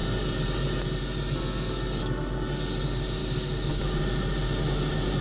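Airbrush spraying paint in a steady hiss, stopping briefly about two seconds in and then resuming, over a steady low hum.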